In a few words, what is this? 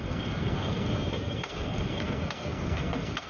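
metal frame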